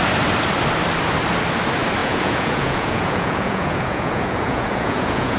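Waterfall's steady, loud rush of falling water, an even noise with no break.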